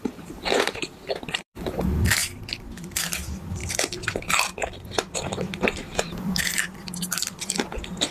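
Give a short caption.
Close-miked biting and chewing of candy.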